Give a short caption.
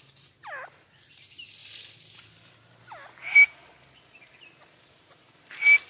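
White francolin (teetar) calling in loud bouts of rapid, shrill repeated notes, each note sliding downward in pitch. There are three bouts.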